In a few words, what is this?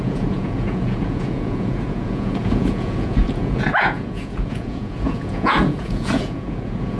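dog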